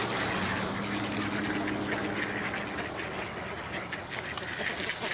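A flock of ducks quacking and chattering, many short calls overlapping without a pause. A low steady hum runs underneath during the first half.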